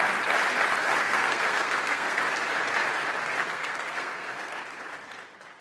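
Audience applause, a dense steady clapping that fades out over the last two seconds.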